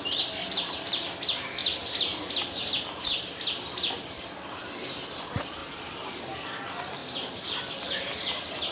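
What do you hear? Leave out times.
Small birds chirping in quick runs of short, high notes over steady outdoor background noise.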